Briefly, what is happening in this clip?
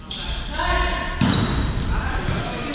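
Indoor volleyball play in a reverberant gym: repeated sharp slaps of the ball being struck and hitting the hardwood floor, mixed with players shouting calls.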